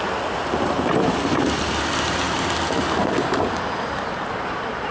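Steady wind noise on the microphone, with two louder crackling gusts about a second in and again around three and a half seconds in.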